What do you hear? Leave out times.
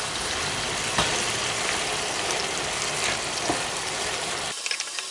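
Chicken livers frying on high heat in a pan of olive oil, a steady sizzle.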